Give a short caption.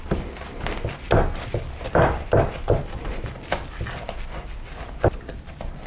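One hand pressing and patting pizza dough out to the edges of a buttered cast iron pan.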